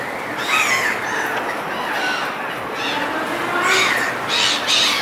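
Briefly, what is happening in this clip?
Seagulls calling over and over in short squawks, several birds overlapping.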